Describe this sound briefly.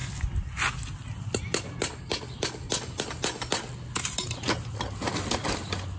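Hand tool clicking sharply against the wheel hardware while wheels are fastened onto a chicken-tractor lift axle.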